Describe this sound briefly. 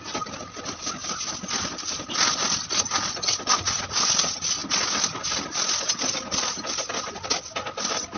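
Pieces of coconut-shell charcoal clinking and rattling as they are scooped by hand and dropped into a plastic bag, with the bag crinkling; a steady run of many small clicks.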